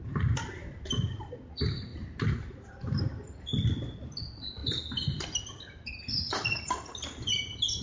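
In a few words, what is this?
shoe squeaks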